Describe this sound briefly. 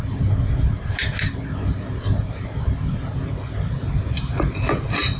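A kitchen knife and a metal cake server clicking against each other and the plate as a slice of cake is handled: a few sharp clicks.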